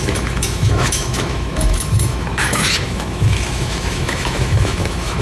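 Live red sea urchin's spines clicking and tapping against a plastic cutting board as it moves: faint, irregular ticks, with a louder cluster about two and a half seconds in.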